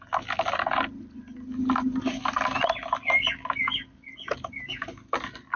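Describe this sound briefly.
Hands crumbling lumps of wet dirt into a tub of muddy water and swishing through it.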